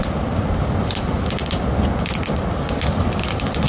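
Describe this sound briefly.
Open fire crackling as a hanging wedding dress and the brush beneath it burn.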